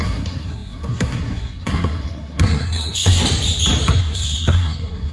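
Basketballs bouncing on a hardwood gym floor, a run of irregular thuds, with sneakers squeaking on the court from about three seconds in.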